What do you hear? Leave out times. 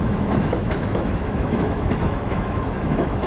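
Chinese railway passenger coaches, red 25G cars ending with a 25T car, rolling past, their wheels clicking steadily over the rail joints.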